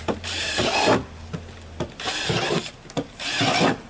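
Cordless drill boring holes through the wall of a black plastic sump pit basin: the bit grinds and rasps through the plastic in about three short bursts. The basin is being perforated so water can seep in and out and the pit won't float up.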